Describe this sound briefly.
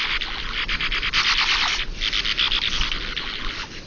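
Sand martin twittering: long runs of rapid, scratchy chattering notes.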